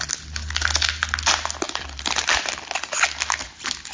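Foil wrapper of a trading-card pack crinkling and tearing as it is ripped open by hand: a dense run of sharp crackles, loudest about a second and a half and two and a half seconds in.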